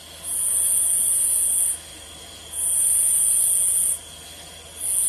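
Insects in the trees singing in a pulsed chorus: a high-pitched buzz that swells in, holds for about a second and a half and stops, repeating about every two seconds.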